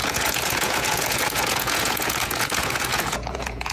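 Foil-lined chip bag crinkling rapidly as it is shaken by hand to mix the water and soap inside, stopping a little over three seconds in.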